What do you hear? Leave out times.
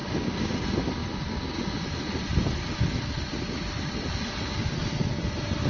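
Radio-controlled scale Alouette model helicopter flying low past, with a steady rotor and motor drone. The drone is a fluctuating low rumble with a faint high whine above it.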